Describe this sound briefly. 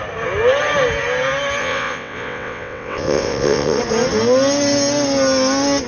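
Racing snowmobile engines revving hard, their pitch rising and falling with the throttle.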